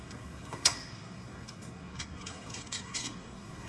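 Scattered light metallic clicks and clinks of steel nylon-insert lock nuts being handled and spun by hand onto carriage bolts through a steel plate, over a low steady hum.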